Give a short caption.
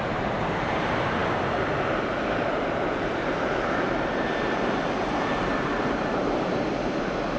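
Boeing 737-800's CFM56-7B turbofan engines at takeoff thrust as the jet rolls down the runway and lifts off. Steady jet engine noise.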